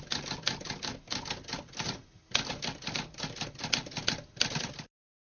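Typewriter keys clacking in a quick, uneven run of keystrokes. There is a brief pause about two seconds in, then the typing resumes and stops about a second before the end.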